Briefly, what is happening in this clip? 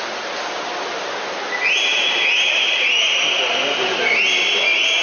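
Repeated shrill whistles, several overlapping, each rising quickly into a held note, in bursts over a steady crowd din in an indoor pool hall.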